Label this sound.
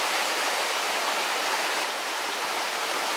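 waterfall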